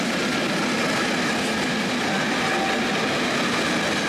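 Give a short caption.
A train running past on the tracks, its wheels clattering over the rails in a steady, loud, continuous rumble.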